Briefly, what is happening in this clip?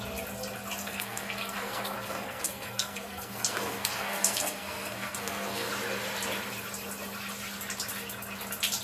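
Water spraying from a handheld shower hose: a steady rush with scattered splashes and drips, over a steady low hum.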